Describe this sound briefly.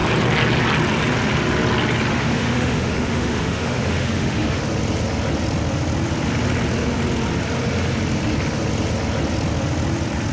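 Formation of many Mudry CAP light aerobatic planes flying overhead, their propeller engines blending into one continuous drone.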